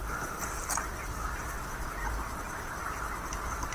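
Steady low rumble and hiss of background noise, with one faint click about a second in.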